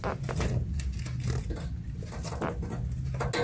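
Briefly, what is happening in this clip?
Guinea pigs shuffling about in loose hay bedding, making irregular rustles and small clicks.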